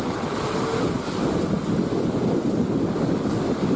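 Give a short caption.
Wind buffeting the microphone over the steady wash of heavy breaking surf.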